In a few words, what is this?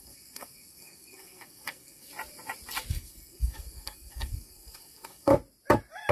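chopping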